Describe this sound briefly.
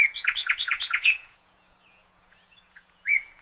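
A small bird singing.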